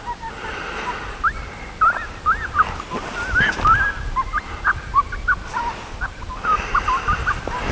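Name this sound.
coyote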